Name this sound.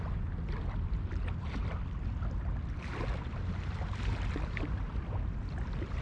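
waves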